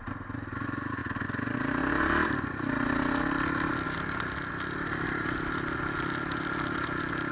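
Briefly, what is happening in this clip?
Motorcycle engine heard from on the bike while riding, under a steady rush of road and wind noise.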